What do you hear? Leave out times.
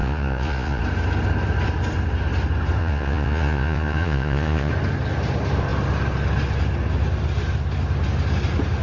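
A D19E diesel-electric locomotive's engine running steadily with a deep, even hum.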